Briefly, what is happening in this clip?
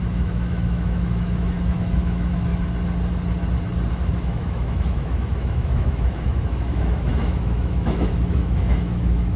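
Running noise of a JR 211 series electric multiple unit heard inside the passenger car: a steady low rumble of wheels on rail under a constant hum.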